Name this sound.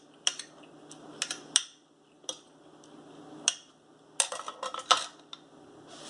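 cutlery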